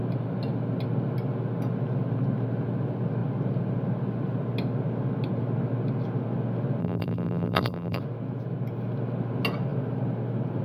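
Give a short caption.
Steady low drone of kitchen equipment.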